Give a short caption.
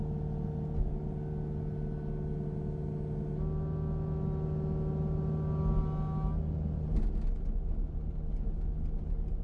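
Engine of a heavy land-clearing machine running steadily.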